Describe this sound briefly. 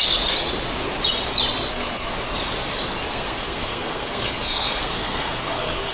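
Small songbirds chirping and calling over a steady outdoor hiss: many short, high chirps throughout.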